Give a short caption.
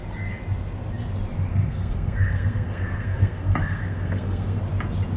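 Hand work on an air conditioner outdoor unit's pipe connections.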